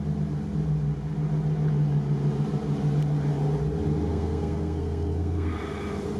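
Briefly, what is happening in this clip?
Dodge Ram pickup's engine running under changing load, its pitch stepping up and down as it drives through mud.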